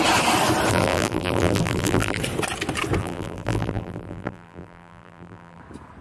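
A crashed motorcycle sliding on its side across asphalt and into a grass verge, loud scraping with many clattering knocks that fade out as it comes to rest about four seconds in. The bike went down after losing grip on an oil stain on the road.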